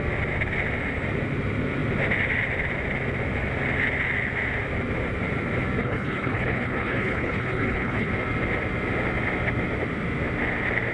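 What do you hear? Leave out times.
Comet GTR250 motorcycle's V-twin engine running at road speed, with steady wind noise over the microphone.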